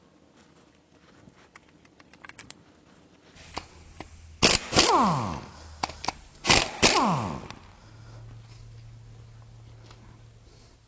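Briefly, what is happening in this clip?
Pneumatic impact wrench hammering loose connecting-rod cap bolts in several short rattling bursts, each trailing off in a falling whine.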